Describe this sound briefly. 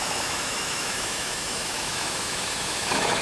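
Cordless drill with a hole saw boring through a wooden floor joist.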